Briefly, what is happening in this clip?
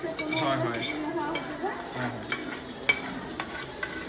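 Steel ladle scraping ground leafy-green paste from a small pan into a hot iron kadhai of frying masala, over a steady sizzle. Several sharp metal clicks.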